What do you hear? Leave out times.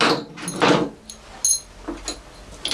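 Metal tools and parts being handled on a workbench.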